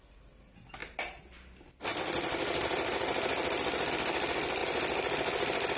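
Usha Stitch Queen electric sewing machine running steadily at speed, sewing a dense zigzag (satin) stitch at a short stitch length, with a fast, even rhythm of needle strokes. It starts about two seconds in, after a couple of light clicks.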